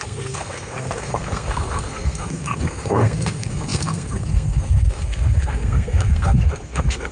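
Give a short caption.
A pack of dogs on the move, panting, with small clicks and scuffs throughout.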